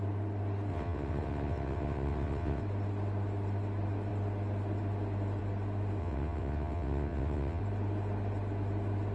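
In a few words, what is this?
electrical hum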